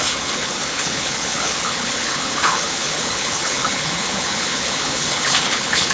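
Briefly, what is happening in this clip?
Chicken pieces and coconut strips sizzling in a pan of spiced oil while a wooden spatula stirs them, with frequent short scrapes and clicks against the pan. The meat is being browned in the spice paste (kosha) before water is added.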